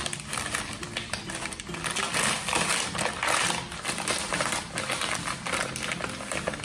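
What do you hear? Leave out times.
Plastic zip bag crinkling and rustling as gloved hands handle and open it, with irregular small clicks throughout.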